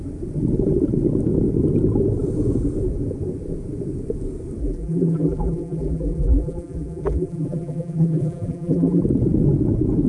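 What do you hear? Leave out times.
Scuba diver's regulator breathing, heard muffled through an underwater camera housing.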